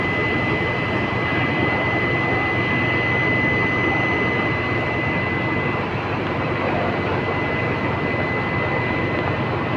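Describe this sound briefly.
Steady foundry machinery noise with a constant high-pitched whine, typical of a medium-frequency induction melting furnace running.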